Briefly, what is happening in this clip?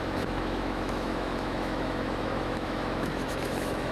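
Motorboat engine running steadily at cruising speed: a constant drone that holds one pitch, over a steady rush of wind and water noise.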